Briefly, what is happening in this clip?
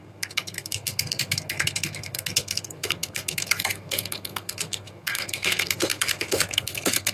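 Fast typing on an Apple computer keyboard: a quick, uneven stream of key clicks, broken by a few short pauses.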